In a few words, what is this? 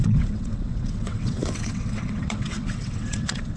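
water splashing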